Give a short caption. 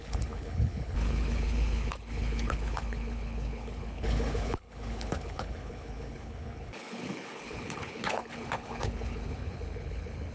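A car tire rolling slowly over plastic cups full of water beads, crushing them: repeated sharp cracks and pops of plastic with wet squashing of the beads, over a low rumble of the car's engine and tires.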